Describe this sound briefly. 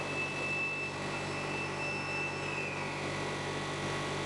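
Blown film machine running: a steady mechanical hum and whir from the motors and rollers.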